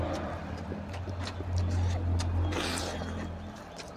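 Hand mixing rice and oily curry on a plate, and eating: wet squishing and sharp smacking clicks, over a low steady hum that stops about three and a half seconds in.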